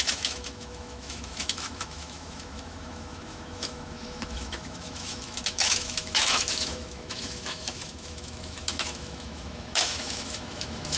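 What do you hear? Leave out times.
Scattered sharp knocks and clinks of broken artwork debris being handled and tossed about.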